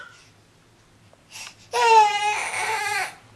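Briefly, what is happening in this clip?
Baby crying in separate wails.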